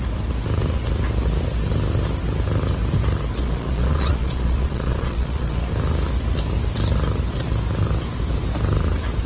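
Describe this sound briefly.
Domestic cat purring softly in a steady, pulsing low rumble.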